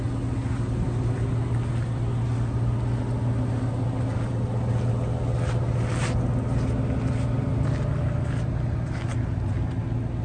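Ford F-350 Super Duty's 5.4-litre gas V8 idling steadily. Scattered short crunches of footsteps on gravel sit over it, the clearest about five and a half seconds in.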